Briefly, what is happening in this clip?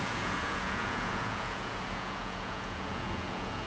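Road traffic noise.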